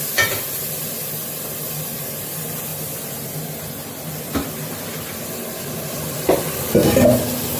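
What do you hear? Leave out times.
Pieces of beef sizzling as they fry with paprika in a pot, being stirred, with a few short knocks.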